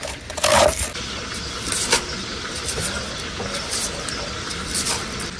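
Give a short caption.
Kitchen knife chopping iceberg lettuce on a wooden cutting board.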